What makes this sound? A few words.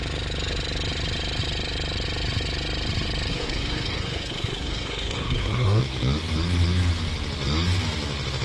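scooter engine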